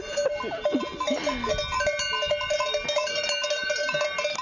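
Several cowbells clanking irregularly and without pause as the cows wearing them move about, each bell ringing at its own pitch.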